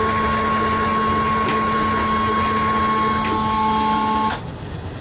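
Small electric motor of an automatic chicken coop door running with a steady hum as it slowly lowers the sliding door on its cord. The motor cuts off suddenly about four seconds in, when the door reaches the fully closed position at the end of its cycle.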